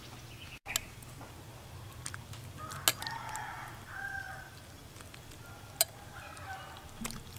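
A metal spoon clicks sharply against the bowl a few times while it stirs the food, with birds calling in the background.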